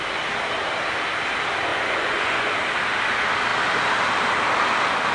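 Boeing 787-8's Rolls-Royce Trent 1000 turbofans running on the take-off roll: a steady rush of jet noise that slowly grows louder.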